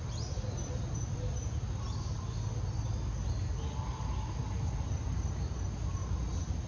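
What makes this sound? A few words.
insect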